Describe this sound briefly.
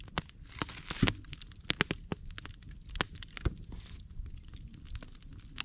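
Wood campfire crackling, with irregular sharp snaps and pops.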